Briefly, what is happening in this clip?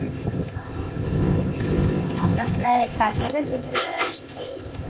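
Bus engine running steadily, heard from inside the passenger cabin.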